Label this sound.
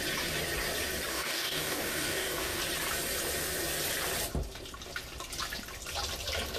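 water tap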